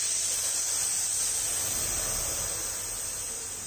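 A long hissing breath drawn in through lips pursed into a crow's-beak shape (kaki mudra breathing). It is loudest at the start and slowly fades away over several seconds.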